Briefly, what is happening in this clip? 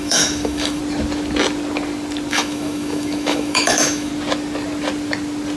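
Metal spoon clinking against small serving bowls and a plate as taco toppings are spooned onto a tortilla.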